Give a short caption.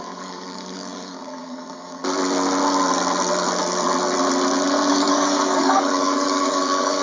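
Handheld thermal fogging machine's pulse-jet engine running with a steady drone as it blows out insecticide fog.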